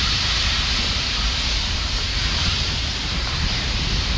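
Wind buffeting the microphone: a steady, unbroken rumble under an even open-air hiss.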